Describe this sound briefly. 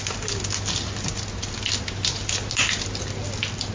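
Hands squeezing and crumbling soft, water-soaked bar soap: irregular wet crackles and squishes, with a few louder snaps as lumps break apart.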